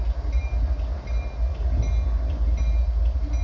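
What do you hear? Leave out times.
CSX diesel-electric locomotives rolling slowly past with a steady, heavy engine rumble.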